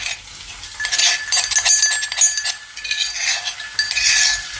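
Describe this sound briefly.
A spoon scraping pounded garlic-and-chilli paste out of a small metal mortar into a bowl, in several uneven scraping strokes.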